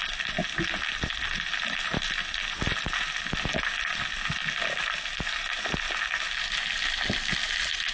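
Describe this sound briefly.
Underwater crackling: a dense, steady fizz of tiny clicks, typical of snapping shrimp on a rocky reef, picked up through the camera's underwater housing.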